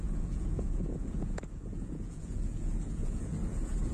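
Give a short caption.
Wind buffeting the microphone over the steady low rumble of a moving vehicle.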